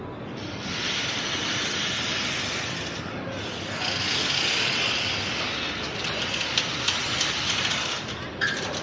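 A loud hiss in two long stretches, the second longer than the first, followed by a few sharp clicks and two brief high tones.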